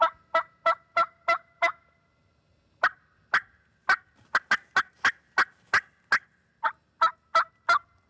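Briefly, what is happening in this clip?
Hen turkey cutting imitated on a diaphragm mouth call, the excited call of a hen.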